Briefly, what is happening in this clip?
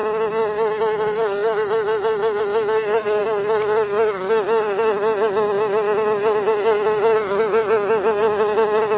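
A housefly buzzing in flight: one continuous, steady buzz whose pitch wavers slightly.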